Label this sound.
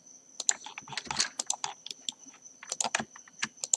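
computer keyboard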